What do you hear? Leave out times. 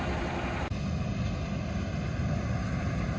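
Farm machinery running steadily.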